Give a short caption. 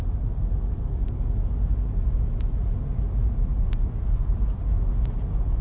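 A car driving steadily on a narrow country road: low, even rumble of engine and tyres on tarmac.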